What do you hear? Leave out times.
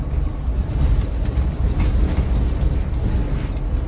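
City bus under way, heard from inside: a steady low rumble of engine and road with frequent small rattles and clicks.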